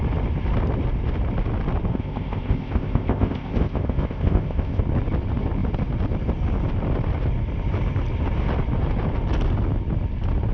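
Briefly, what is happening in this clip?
Loud, steady wind rushing and buffeting the microphone, over a low rumble, as when riding at speed.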